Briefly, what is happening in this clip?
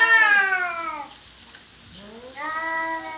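Cats caterwauling in a territorial standoff: long, drawn-out yowls that rise and fall in pitch, one after another.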